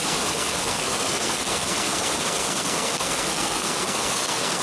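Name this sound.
thunderstorm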